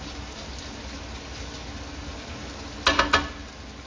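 Prawns frying in garlic butter and oil in a frying pan, a steady sizzle as they are stirred around. About three seconds in come three sharp knocks in quick succession, the loudest sound.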